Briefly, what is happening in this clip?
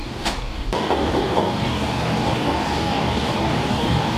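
Steady noise of a working udon kitchen, an even rumbling roar.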